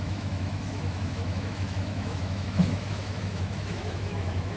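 Steady low hum of a live-seafood display tank's pump and aeration, with one short knock about halfway through.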